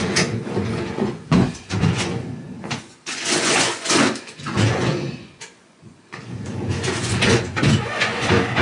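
Rummaging through drawers and cupboards: drawers and doors opened and shut, with several sharp knocks and some rustling of things being moved about.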